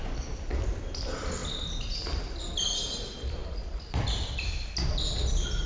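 Handball game on a wooden sports-hall floor: a ball bouncing and striking with sharp knocks, and players' shoes squeaking in short high-pitched chirps as they run and turn.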